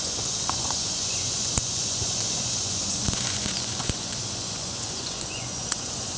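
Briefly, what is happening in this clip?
Small twig fire with wet tinder burning, giving scattered faint crackles and pops over a steady high hiss.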